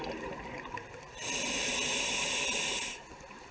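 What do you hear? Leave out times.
Scuba diver breathing through a regulator, heard underwater.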